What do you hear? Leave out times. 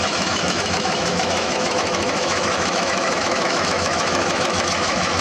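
Excavator-mounted hydraulic rock breakers hammering limestone in rapid, continuous blows over the steady drone of the excavators' diesel engines.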